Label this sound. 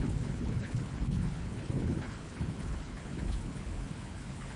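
thunderstorm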